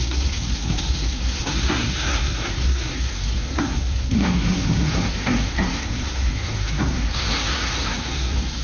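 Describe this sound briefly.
Diced onion, garlic and bell peppers sizzling in oil in a frying pan over a gas burner, over a steady low hum.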